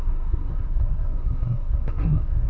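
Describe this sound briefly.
Steady low rumble of a 2008 VW Polo Sedan's engine idling, heard from inside the cabin.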